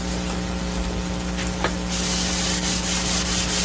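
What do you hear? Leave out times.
Steady electrical mains hum.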